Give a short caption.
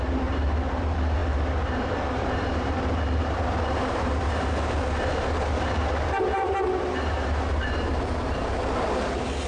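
MBTA commuter rail train pulling into the station: a steady deep rumble of the train with wheels running over the rails as the bi-level coaches roll past.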